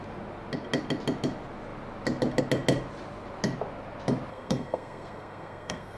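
A pen tapping on the glass screen of an interactive display board: a series of light, sharp clicks, some singly and some in quick runs, as dots are marked along the drawing and tools are picked from the on-screen palette.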